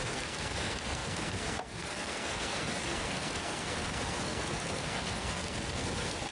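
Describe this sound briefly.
Torrential wind-driven rain and high wind of a supercell's core: a loud, steady rush of rain beating on and around a vehicle. It is the sign of the 80 to 100 mph straight-line winds in the storm's core.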